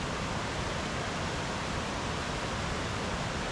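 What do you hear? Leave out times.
Waterfall.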